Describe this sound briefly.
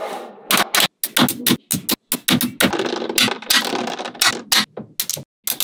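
Small magnetic balls clicking and snapping together as ball panels are handled and pressed into place.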